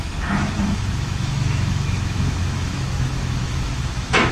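Mercedes-chassis motorhome's diesel engine idling steadily, with a short, sharp noise near the end.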